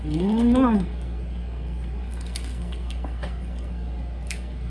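A short hummed 'mmm' that rises and falls in pitch, then faint scattered clicks and ticks of a snack package being handled and opened, over a steady low hum.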